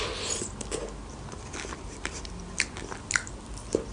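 A bite into the crisp crust of a hot McDonald's pastry pie, crunching for about half a second, then close-miked chewing with scattered wet mouth clicks.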